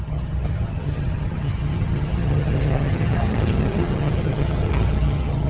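Low engine rumble of road traffic, growing louder through the middle and easing off toward the end.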